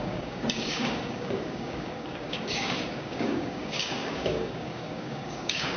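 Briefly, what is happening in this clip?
A spatula scraping and knocking against a cooking pan as cabbage and fish heads are stirred: a few slow scraping strokes.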